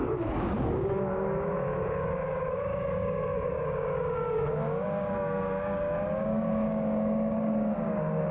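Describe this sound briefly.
FPV quadcopter's brushless motors and propellers whining, several pitches gliding up and down together with the throttle.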